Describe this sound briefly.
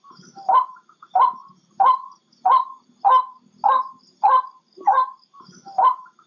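White-breasted waterhen calling.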